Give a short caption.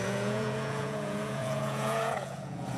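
Formula Offroad buggy's engine revving hard while it climbs a steep dirt slope with its paddle tyres spinning. The revs rise and fall over and over as the throttle is worked.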